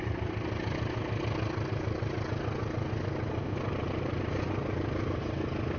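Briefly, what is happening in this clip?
CC 201 diesel-electric locomotive's engine running with a fast, even throb, growing steadily louder as the locomotive comes closer.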